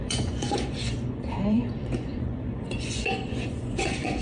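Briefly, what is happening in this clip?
A few sharp clinks and knocks, spread out, as utensils and containers of craft supplies are handled and set down on a table.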